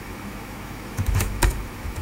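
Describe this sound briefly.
Typing on a computer keyboard: irregular, fairly quiet keystroke clicks.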